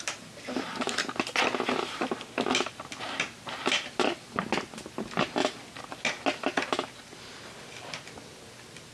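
A hard plastic attachment of a Hoover Rewind upright vacuum being taken off and handled: a run of irregular plastic clicks and taps with some rustling, which stops about seven seconds in.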